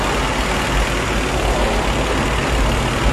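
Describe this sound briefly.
Steady low background rumble.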